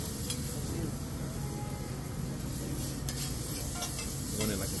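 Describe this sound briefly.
Cubed steak and vegetables sizzling on a hibachi steel griddle, with a few clicks of the chef's metal spatula against the steel.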